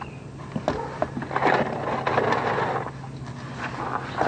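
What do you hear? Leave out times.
Scattered clicks and knocks from hands working under a car.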